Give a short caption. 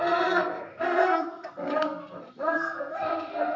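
Young puppies crying.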